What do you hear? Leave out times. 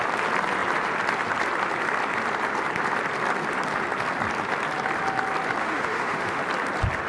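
Large audience applauding steadily, a dense clatter of many hands clapping at once.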